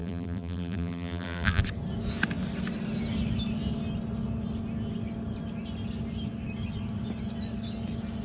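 Outdoor ambience of faint, scattered bird chirps over a steady low rumble and a constant low hum, with one sharp knock about one and a half seconds in and a lighter click just after.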